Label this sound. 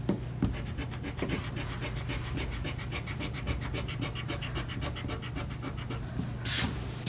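pencil eraser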